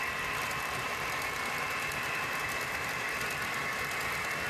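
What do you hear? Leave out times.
Several model train locomotives running on a layout: a steady whir of their small electric motors with a high whine, and the rolling of their cars along the track.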